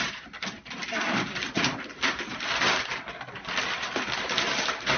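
Gift wrapping paper rustling and tearing in irregular crackling bursts as a boxed present is unwrapped and the cardboard box is handled.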